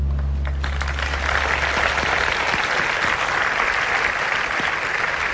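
Audience applauding, the clapping starting about half a second in and swelling to a steady ovation. Under its start, the jazz band's final held low note fades away.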